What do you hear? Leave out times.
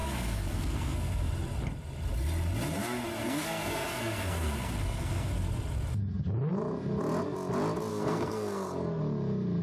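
Sports-car exhausts revving in turn: first a Porsche 997's flat-six, its pitch sweeping up and down.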